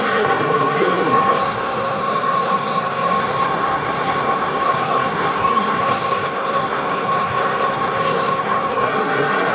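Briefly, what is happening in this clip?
Lodge & Shipley metal lathe running with a steady, high-pitched whine.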